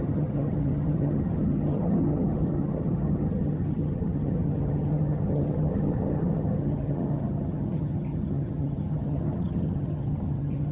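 Steady rain over forest and lake, heard from under cover: an even low rumble with a few faint drop ticks.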